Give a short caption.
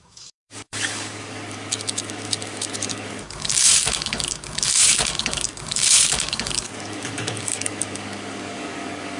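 Hands pressing, squeezing and pulling thick slime in a plastic tub: a quick, uneven run of sticky pops, crackles and tearing sounds.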